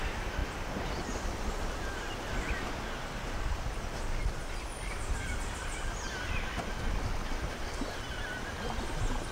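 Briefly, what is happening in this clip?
Tropical rainforest ambience: a steady high-pitched insect drone with scattered short bird calls.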